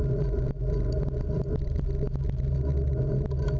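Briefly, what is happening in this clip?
City street traffic: a steady low rumble of cars driving past, with scattered light clicks.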